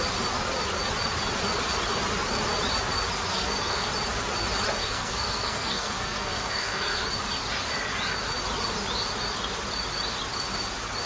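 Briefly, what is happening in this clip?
Honeybees buzzing steadily at a hive entrance as they come and go, with individual bees flying close by now and then.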